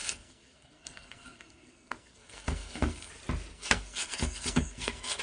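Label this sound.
knife cutting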